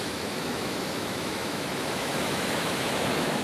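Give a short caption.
Heavy cyclone-driven surf breaking against the shore and over a concrete jetty, with wind on the microphone.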